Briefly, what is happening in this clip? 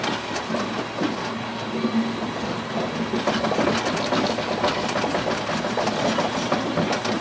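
Vekoma/Caripro monorail car running along its elevated rail: a steady rolling rattle from the wheels on the track, with many small clicks.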